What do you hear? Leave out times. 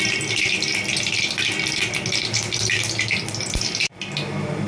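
Giant freshwater prawns sizzling in hot oil in a kadai.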